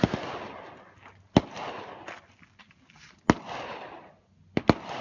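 Pistol fired outdoors: four sharp shots about one and a half to two seconds apart, each trailing off in echo, with a fainter crack just after the first and another just before the last.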